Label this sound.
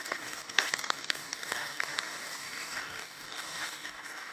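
plastic bag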